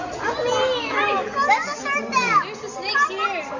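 Young children's high voices chattering and calling out over one another.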